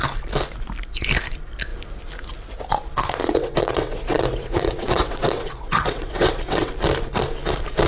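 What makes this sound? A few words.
ice eating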